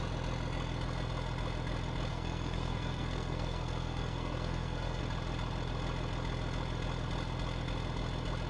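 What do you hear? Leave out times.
John Deere 4640 tractor's six-cylinder diesel engine idling steadily, heard from inside the cab.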